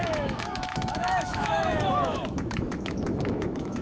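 Several men shouting and cheering on an open football pitch just after a goal. Their yells rise and fall and die away after about two and a half seconds, over a scatter of sharp knocks.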